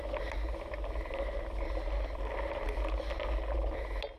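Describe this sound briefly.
Mountain bike climbing a gravel dirt track, recorded on a GoPro.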